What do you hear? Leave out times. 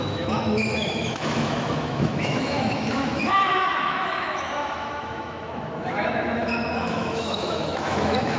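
Badminton rally: repeated sharp racket hits on the shuttlecock, heard over people talking through most of the stretch.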